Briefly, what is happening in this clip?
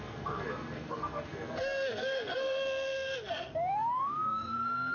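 A loud siren sounding from a vehicle in a parade of Honda Gold Wing touring motorcycles.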